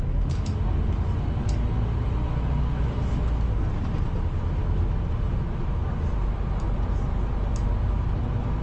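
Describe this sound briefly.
Scania Omnicity single-deck bus (Scania CN230UB chassis) heard from inside while under way: steady running rumble with a whine from a worn-out ("knackered") rear differential.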